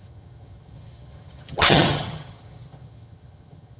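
Tour Edge EXS 220 fairway wood striking a golf ball off a hitting mat: one sharp impact about two seconds in that rings off over about half a second.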